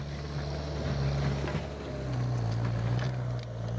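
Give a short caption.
Skid steer engine running hard under load.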